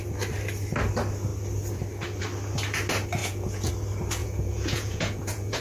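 Scattered light clicks and knocks from spice jars being handled at the stove while dried herbs are added to the pot, over a steady low hum.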